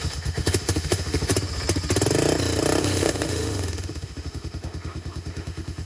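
1994 Honda Fourtrax 300's single-cylinder four-stroke engine running through a Ford tractor muffler fitted as a replacement exhaust. It idles in even pulses, is revved up and back down about two seconds in, and starts to rev again near the end.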